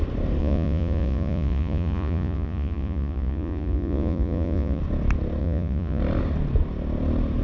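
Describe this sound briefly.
KTM 500 EXC's single-cylinder four-stroke engine pulling along a dirt trail, the revs rising and falling again and again as the throttle is worked through the gears.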